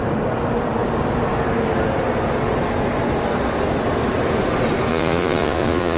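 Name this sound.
bullet train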